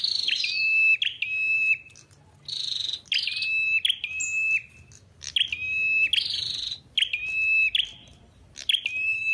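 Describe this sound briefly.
Ashy tailorbird singing: loud, clear short notes repeated in quick succession, each a quick downward sweep into a steady whistle.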